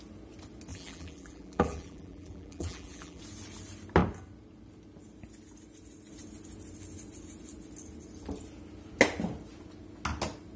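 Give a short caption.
Hands tossing raw seasoned chicken tenders in a stainless steel mixing bowl: soft squishing and handling.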